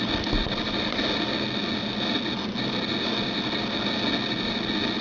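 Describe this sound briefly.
eMac G4 running steadily with a whir and hum from its fan and drives while it boots to the grey Apple-logo screen.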